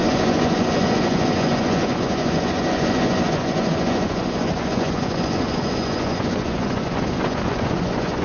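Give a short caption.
Bell 206 JetRanger helicopter in flight, heard from the front seat of the open-door cabin: a steady turbine whine with several held tones over loud, even rushing noise.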